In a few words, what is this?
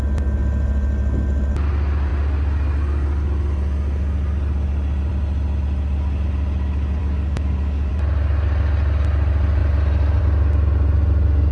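tank engine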